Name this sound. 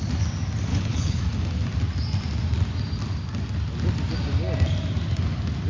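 basketball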